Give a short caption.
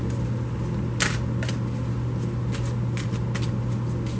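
An oracle card deck shuffled by hand: scattered soft card slaps and rustles at irregular intervals, over a steady low hum.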